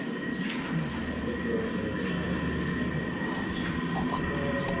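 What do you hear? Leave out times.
Indoor hall ambience: a steady low rumble under a constant thin high hum, with indistinct voices in the background and a few sharp clicks.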